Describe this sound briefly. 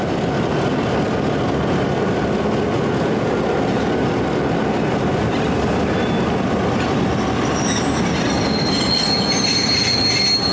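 Victorian Railways T342, an EMD two-stroke diesel-electric locomotive, rolls slowly past with other locomotives coupled behind, engines running.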